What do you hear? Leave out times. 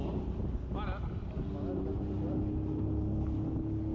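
Outboard motor of an inflatable boat running steadily under way, with wind buffeting the microphone and the hull slapping the water.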